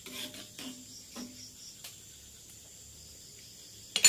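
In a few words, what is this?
spoon on wok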